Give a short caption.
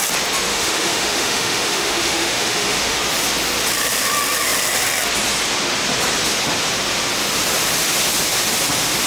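Steady mechanical noise of a case-packing line running.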